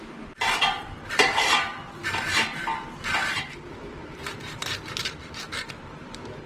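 A garfish (needlefish) being scraped and cut against the steel edge of a floor-mounted aruvamanai blade while it is cleaned, in a series of short scraping strokes, roughly one a second, with a quicker run of strokes about two-thirds of the way in.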